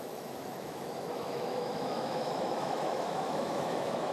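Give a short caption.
Tokyu 5050 series electric train accelerating out of the station and running past close by, with steady wheel and running noise.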